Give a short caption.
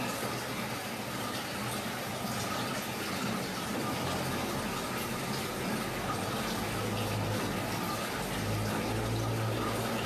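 Steady running water, an even rushing noise with a faint thin steady tone through it and a few soft clicks here and there.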